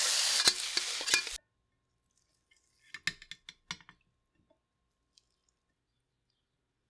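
Fried rice sizzling in a wok, with a metal spatula scraping and clinking against the pan; the sizzle cuts off abruptly a little under one and a half seconds in. About three seconds in comes a short cluster of light clinks and scrapes as a metal spoon serves the rice onto a plate.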